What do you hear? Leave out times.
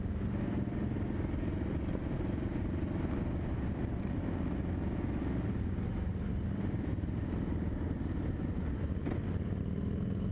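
Motorcycle engine running under way, heard from the bike carrying the camera, with a steady low rumble whose pitch steps up and down a few times as the speed changes.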